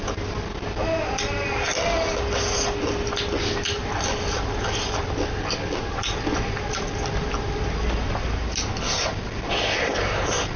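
Close-up eating sounds: chewing and wet mouth smacks as chicken roast and rice, eaten by hand, are chewed, with scattered small clicks from fingers picking at the food on the plate.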